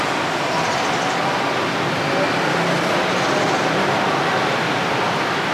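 Steady background hum of road traffic, even and continuous.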